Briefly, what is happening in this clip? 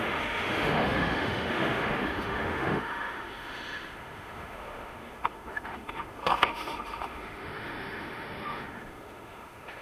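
Wind rushing over the camera microphone in tandem paraglider flight, loud and steady.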